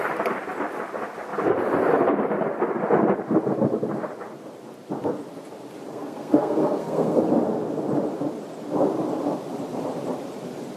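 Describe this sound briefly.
Thunder.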